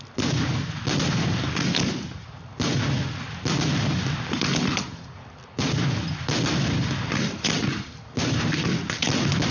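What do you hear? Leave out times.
Daylight fireworks fired from ground batteries: a dense barrage of loud explosions, bang after bang, with only short lulls between clusters.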